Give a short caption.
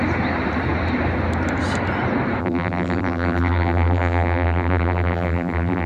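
Steady outdoor rumble and hiss with a low hum underneath, and a few faint high chirps now and then.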